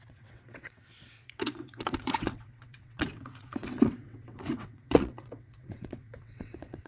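Handling noise as a 1:18-scale model car is turned over and set down on a styrofoam packing tray: a quick run of faint clicks, taps and rustles, with the loudest knock about five seconds in.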